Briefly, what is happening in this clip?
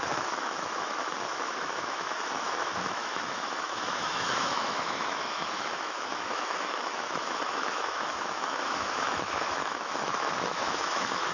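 Heavy typhoon rain pouring onto a road, a steady loud hiss of rain on the wet surface.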